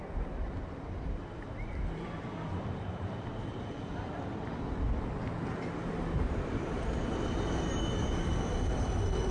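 An electric city tram rolling past close by: a low rumble that grows louder, joined from about six and a half seconds in by a steady high whine.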